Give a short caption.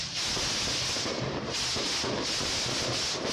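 A rack of firework fountains spraying sparks, a loud steady hiss with dense crackling that swells and eases in waves.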